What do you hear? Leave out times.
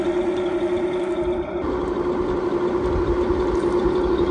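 Heng Long 1/16 radio-controlled KV-1E tank driving, with a steady mechanical whine and hum from its drivetrain.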